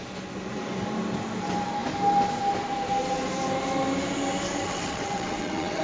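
Comeng electric suburban train rolling along the platform, running with a steady whine over wheel-on-rail noise, with one brief louder knock about two seconds in.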